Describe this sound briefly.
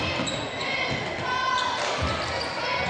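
Basketball game in a gymnasium: a ball bouncing on the hardwood court amid many overlapping crowd and player voices, echoing in the large hall.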